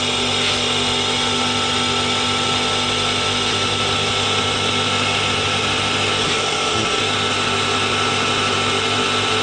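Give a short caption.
Workshop hydraulic press running steadily under load as its ram drives a mandrel into a steel exhaust tube, slowly expanding the tube end: an even mechanical drone with a constant whine.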